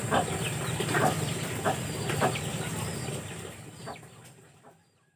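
Short clucking calls from poultry, about six spaced over a few seconds, over a steady low hum; the sound fades out about four and a half seconds in and goes silent.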